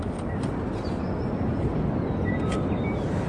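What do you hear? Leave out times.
Steady hiss of a Jetboil gas camp stove burning.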